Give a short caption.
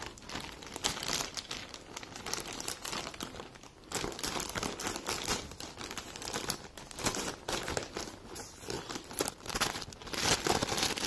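Plastic courier mailer bag crinkling and tearing as it is cut open with scissors and handled.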